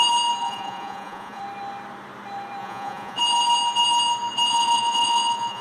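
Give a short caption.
Anesthesia patient monitor alarm beeping.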